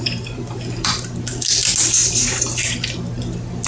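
Snow crab shell crackling and clicking as fingers pick it apart: a single snap about a second in, a quick cluster of crackles midway, and one more click near the end.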